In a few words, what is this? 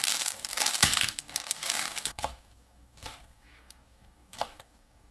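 knife chopping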